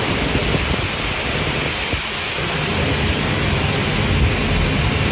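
Ryko Pulse touchless car wash gantry spraying water over a car, a steady hiss of spray, with a dull thump about four seconds in.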